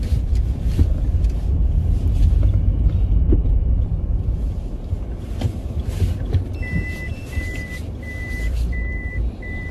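Car's engine and road rumble heard from inside the cabin. About three-quarters of the way in, a short chime is followed by a regular string of short, high, same-pitched beeps, a little more than one a second: the car's reversing or parking-sensor warning as it is put into reverse to manoeuvre.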